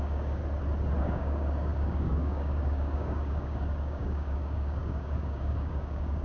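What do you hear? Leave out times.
Steady low drone of a large car ferry's engines, with a rushing of wind and water over it on the open deck.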